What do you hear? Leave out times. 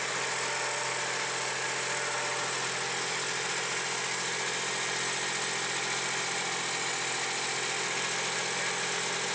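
Kubota B7500 HST tractor's three-cylinder diesel engine running steadily at a constant speed.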